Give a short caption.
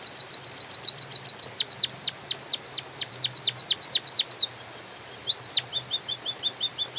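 White-headed munia singing.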